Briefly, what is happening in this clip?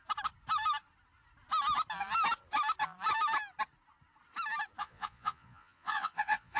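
A large flock of geese calling in flight.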